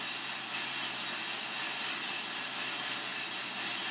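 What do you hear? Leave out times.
Coffee-Tech FZ-94 lab coffee roaster running steadily mid-roast, a constant mechanical hiss and hum.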